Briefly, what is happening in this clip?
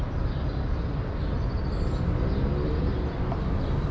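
Steady city street ambience: the low, continuous rumble of road traffic passing.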